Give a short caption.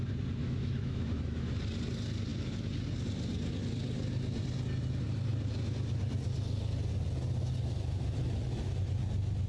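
Diesel-electric freight locomotives placed mid-train run past with a steady low engine drone.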